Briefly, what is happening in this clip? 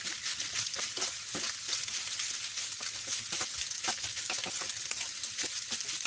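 Soya chunks sizzling as they fry in a little mustard oil in a nonstick pan, a steady hiss full of small crackles, while a wooden spatula stirs and turns them.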